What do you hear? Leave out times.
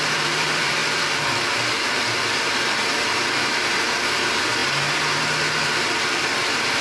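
Shop vacuum running steadily as dust extraction for a handheld electric sander.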